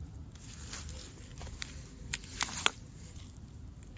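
Scattered light clicks and taps, most of them bunched together between two and three seconds in, over a steady low rumble.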